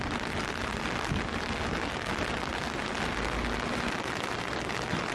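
Steady rain falling, a dense, even patter of close drops.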